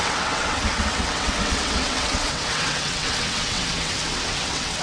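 Rohu fish roe and spice paste sizzling steadily in hot oil in a frying pan as they are stirred with a wooden spatula.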